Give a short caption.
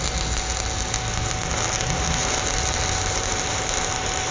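Stick (SMAW) welding arc on steel pipe, crackling and sizzling steadily as the electrode burns.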